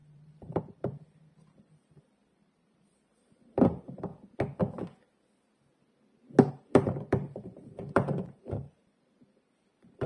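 Hard bars of Camay soap knocking and clacking against one another as they are picked up from a pile and set back down, in three short clusters of sharp knocks with pauses between.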